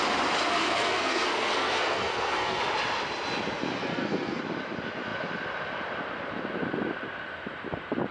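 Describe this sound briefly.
Boeing 747-400F freighter's four turbofan engines on a landing pass.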